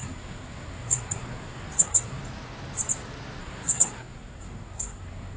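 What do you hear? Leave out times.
Northern cardinal chip notes.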